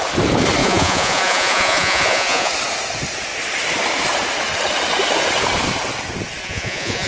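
Small sea waves washing onto a sandy beach under a steady wind, with wind buffeting the microphone, hardest about half a second in.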